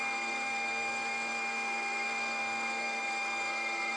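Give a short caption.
Onboard sound of the LoRyder aircraft's motor and propeller: a steady buzzing whine in flight.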